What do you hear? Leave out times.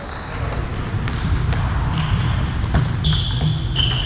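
A table tennis rally: the celluloid-type plastic ball clicking sharply off paddles and table in quick succession.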